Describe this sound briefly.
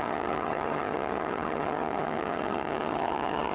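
Jet airliner engines running loud.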